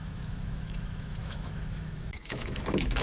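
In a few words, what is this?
keys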